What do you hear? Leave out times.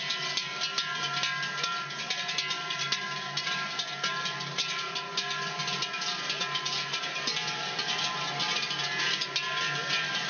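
Many large bells worn on the belts of Glöckler runners ringing together as the group jogs past: a steady, dense jangle with several bell tones held throughout.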